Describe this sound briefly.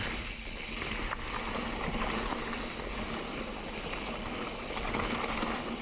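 Mountain bike ridden over a dirt singletrack: tyres rolling on packed dirt and loose stones, with frequent knocks and rattles from the bike over bumps.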